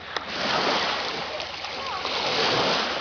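Water splashing as a puppy swims into the shallows and wades out onto the shore, the splashing building up over a couple of seconds and peaking about two and a half seconds in.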